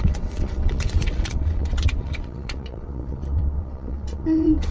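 Crumpled foil ice-cream wrapper crinkling and crackling as a plastic spoon digs into it, quick crackles that thin out after about half the time, over a low steady rumble.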